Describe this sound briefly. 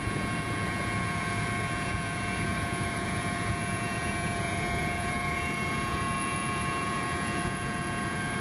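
Helicopter running: a loud, steady rush of rotor and engine noise with a steady high whine over it.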